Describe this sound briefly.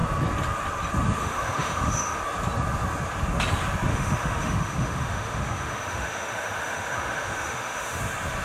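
LMS 4F 0-6-0 steam locomotive moving slowly over pointwork as a light engine, with a low rumble from its wheels and motion and a few light clicks.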